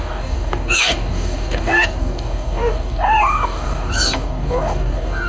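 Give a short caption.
Newborn German Shepherd puppies crying in short, high, mewing squeals, about a dozen of them.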